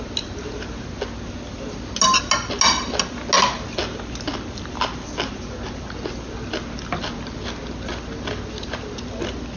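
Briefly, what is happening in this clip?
Eating at the table: metal fork and spoon clinking against a plate in scattered sharp taps.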